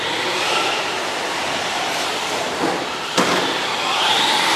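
Electric motors of 1/10-scale radio-controlled rally cars whining, rising and falling in pitch with the throttle as they drive around a dirt track. A single sharp knock comes about three and a half seconds in.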